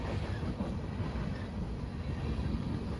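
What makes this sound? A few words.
freight train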